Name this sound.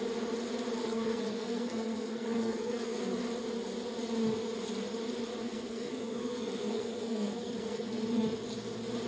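birds, bees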